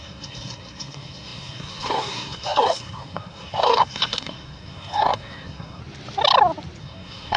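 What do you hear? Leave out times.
Grey francolin giving about a dozen short, soft calls at irregular intervals, each a quick swoop in pitch, with faint ticks between them.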